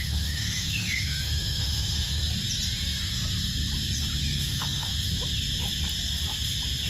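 Steady insect chorus droning on unchanged, with a low rumble underneath and a few faint short chirps.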